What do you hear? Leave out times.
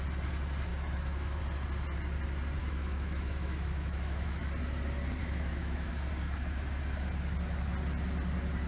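John Deere self-propelled forage harvester running steadily under load as it chops standing corn for silage, its engine and cutterhead a deep drone heard from inside the cab.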